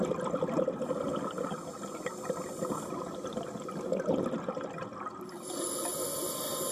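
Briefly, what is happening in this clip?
Scuba regulator breathing underwater: repeated breaths.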